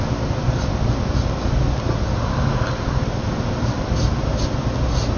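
Black Sharpie permanent marker stroking across paper as a thick line is inked in: a series of short strokes, more of them in the second half, over a low steady room hum.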